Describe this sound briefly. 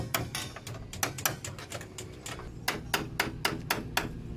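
Hand hammer striking the sheet-steel floor and body panels of a Maruti Omni van.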